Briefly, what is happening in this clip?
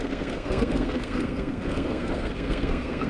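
Mountain bike rolling fast down a rocky dirt trail: a steady rumble of knobby tyres and rattling bike over rocks, with wind buffeting the microphone.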